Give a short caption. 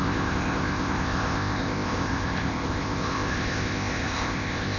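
ATV engine running at a steady, moderate speed while pulling a load, its pitch rising and falling slightly.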